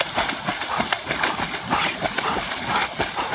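A quick, irregular clatter of knocks and clicks, many per second, like hooves or feet on a hard surface.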